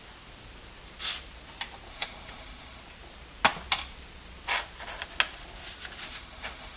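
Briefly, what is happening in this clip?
Metal cookpot and folding metal pot stand being handled: a few sharp clinks and short scrapes as the pot is lifted off the stand and set down and the stand is picked up, over a faint steady hum.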